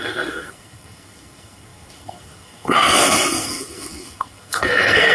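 A man breathing audibly during a pause: two short breaths, one about two and a half seconds in and another near the end, the second opening with a faint mouth click.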